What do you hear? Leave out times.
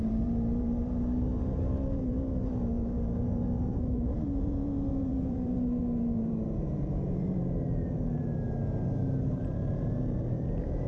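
Kawasaki Ninja 250R's parallel-twin engine running hard in third gear, heard close up from on board the bike. Its pitch climbs and falls as the throttle is opened and closed through the corners.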